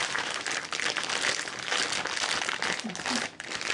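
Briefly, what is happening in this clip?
Plastic zipper bag holding pork chops in soy sauce crinkling and rustling as it is kneaded and turned over by hand, working the marinade into the meat, with brief pauses in the handling.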